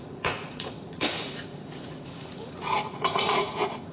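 Sharp plastic clicks from the cap of a squeeze bottle of jelly being opened, one about half a second in and another just after a second. Near the end comes a short run of clattering knocks.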